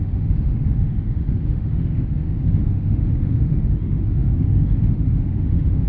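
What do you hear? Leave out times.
Steady low rumble of cabin noise inside a Boeing 777 descending on final approach: engines and airflow heard through the fuselage, unchanging throughout.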